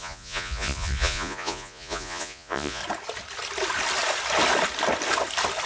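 Knocks and clatter of plastic buckets handled on a gravel stream bank, then water sloshing as a plastic container is dipped and filled in a shallow stream, and splashing as a person wades through it, loudest about four and a half seconds in.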